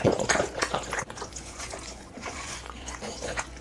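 Two French bulldogs biting and chewing juicy watermelon, close to the microphone: irregular wet crunches and slurps, densest in the first second or so, then sparser.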